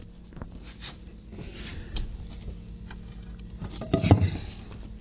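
Soft footsteps and light taps on a wooden floor, then a brief clatter of knocks about four seconds in as a sliding window's frame is handled.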